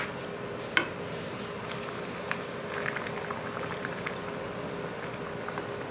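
Pieces of vettu cake dough deep-frying in hot oil: a steady bubbling sizzle with scattered small pops, and a sharp click about a second in.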